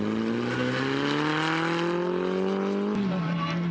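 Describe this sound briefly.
Rally car engines revving hard on a tarmac sprint stage, the pitch climbing and dropping again and again through gear changes and lifts.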